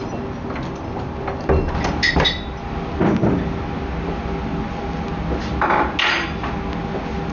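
Kitchenware being handled at a counter: a scattered series of knocks and clinks of dishes and utensils, some ringing briefly, over a faint steady hum.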